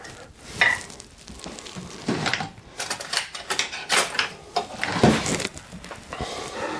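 Kitchen clatter: a glass jar and utensils being handled on a counter, a run of scattered clinks and knocks.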